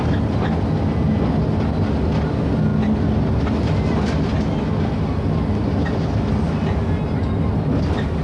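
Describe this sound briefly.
Engine and road noise heard from inside a moving bus: a steady rumble with an engine hum that shifts in pitch now and then.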